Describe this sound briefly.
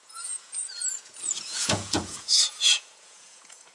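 African painted dogs giving many short, high-pitched squeaking twitters, the social calls of a pack at play.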